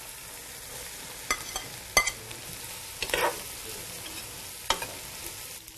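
Sliced calabresa sausage sizzling in a large aluminium pot of frying bacon, onion and garlic as it is tipped in and stirred. The steady sizzle is broken by a few sharp knocks and scrapes of the spoon against the pot.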